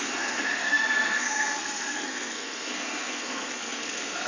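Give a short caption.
Steady rain-like hiss of water from the nativity diorama's water effects.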